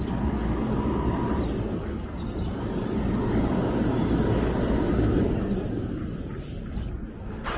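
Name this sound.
garbage truck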